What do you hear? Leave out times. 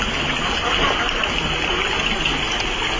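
Creek water trickling and flowing over rocks, mixed with the Traxxas TRX-4 crawler's drivetrain: short spurts of a low motor-and-gear whine and small clicks of tyres on stone.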